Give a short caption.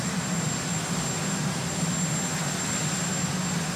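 Marine One helicopter's turbine engines running steadily: a loud, even rumble with a thin high whine, no change in pitch or level.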